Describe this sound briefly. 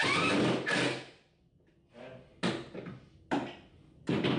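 Cordless drill driving a screw through a wooden strip into plywood, in several short bursts with clicks between them.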